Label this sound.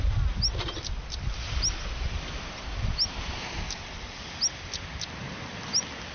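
car engine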